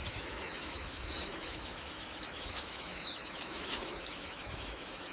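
Birds chirping: a few short, high, falling notes, several in the first second and a couple more about three seconds in, over a steady background hiss, with a few faint clicks.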